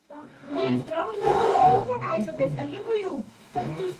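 A man's voice groaning and straining with effort as he squeezes his body through a tight cave crevice. It starts about a second in, is loudest and roughest near the middle, and tails off before the end.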